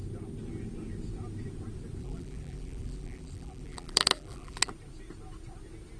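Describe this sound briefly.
Car driving slowly, with low engine and tyre rumble heard from inside the cabin.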